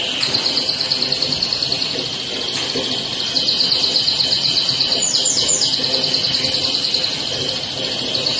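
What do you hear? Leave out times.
White-rumped shama singing after its bath: a continuous stream of rapid high trills and chattering notes.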